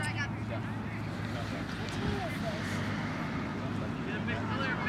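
Open-air field ambience: faint, distant voices and shouts of players and spectators over a steady low hum. A nearer voice starts calling out near the end.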